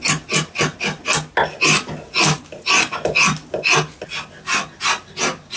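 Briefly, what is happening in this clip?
A drawknife paring the edge of a square hardwood stool leg, rounding it over.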